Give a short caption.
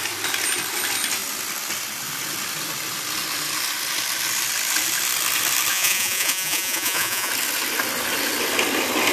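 Battery-powered Tomy Trackmaster Diesel 10 toy train running on plastic track, its small motor and gears whirring steadily with a light rattle.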